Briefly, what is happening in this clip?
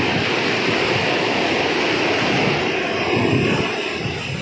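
Sea surf.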